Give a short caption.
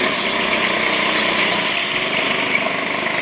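Go-kart engine heard from the driver's seat, its pitch rising and falling as it revs up and eases off through the corners.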